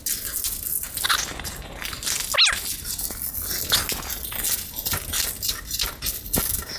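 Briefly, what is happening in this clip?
Wrapping paper crinkling and tearing softly in scattered faint crackles as a small gift is unwrapped by hand.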